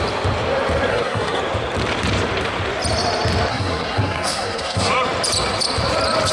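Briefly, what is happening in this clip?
Basketball bouncing on a wooden court, with footfalls and a few high, held squeaks, echoing in a large hall, with players' voices in the background.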